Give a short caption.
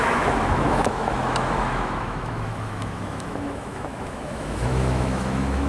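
Road traffic.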